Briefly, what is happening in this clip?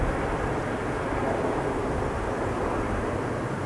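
Boeing 747-400D jumbo jet's four turbofan engines at takeoff power as the airliner climbs away, a steady jet rumble slowly fading.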